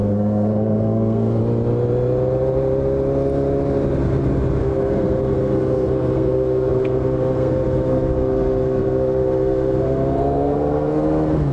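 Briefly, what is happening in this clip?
Sport motorcycle engine heard from the rider's own seat, cruising at steady throttle.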